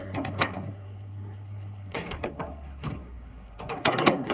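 Needle-nose pliers gripping and working a piece of metal wire, used in place of a cotter pin, out of a hole in a steel bracket on a riding mower's deck linkage: scattered light metallic clicks and scrapes, bunched about two seconds in and again near the end.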